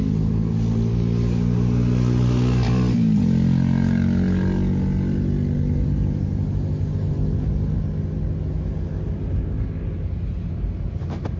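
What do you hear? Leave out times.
Car engine heard from inside the cabin, running under load up a climbing road.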